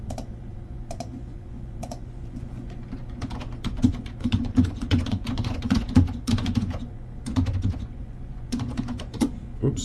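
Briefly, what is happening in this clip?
Typing on a computer keyboard.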